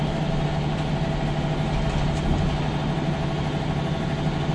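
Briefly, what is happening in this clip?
Scania L94UB bus's rear-mounted diesel engine running under way, heard inside the saloon.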